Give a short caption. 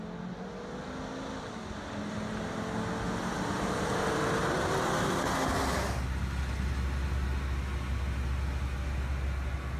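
A motor vehicle approaching and passing close.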